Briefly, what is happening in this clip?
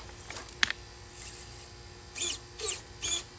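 Traxxas TRX-4 RC rock crawler's electric motor and geartrain whining, its pitch rising and falling with the throttle as it crawls over rocks.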